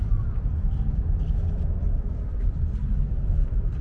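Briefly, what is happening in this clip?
Outdoor park ambience, mostly a steady low rumble, with faint far-off voices.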